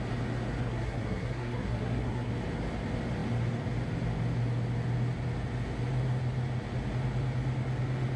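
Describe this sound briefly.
A 1999 Bryant 4-ton central air conditioner condensing unit running: a steady mechanical hum of compressor and condenser fan.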